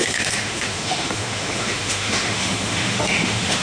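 A bite into a raw, crunchy Black Hungarian pepper: a crisp snap right at the start, then a quick run of small crackles over the first second as it is chewed.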